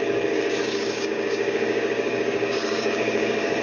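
Bandsaw running with a steady hum while its blade cuts through a piece of wood, the cutting hiss getting brighter about a second in and again near three seconds.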